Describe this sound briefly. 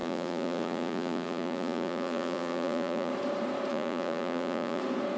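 Diesel engine of an Ajax Fiori Argo 2000 self-loading concrete mixer running steadily.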